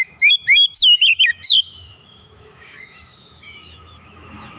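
Oriental magpie-robin singing loudly: a rapid run of sharp, whistled notes that slide up and down, lasting under two seconds, then only faint notes.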